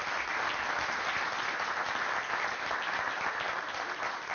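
An audience applauding steadily, many people clapping at once.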